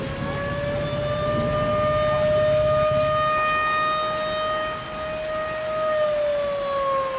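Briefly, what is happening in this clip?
Outdoor tornado warning siren winding up to a loud, steady wail, holding.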